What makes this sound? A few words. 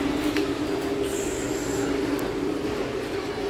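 machine hum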